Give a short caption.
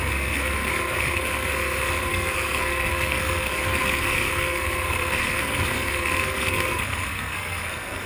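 Go-kart engines running at racing speed, heard on board one kart, their pitch rising and falling through the corners, with the engines of two karts just ahead close by.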